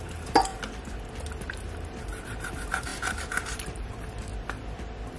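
Kitchen knife slicing into the side of a whole raw fish, a faint scraping of the blade through the skin, with a single sharp click about half a second in.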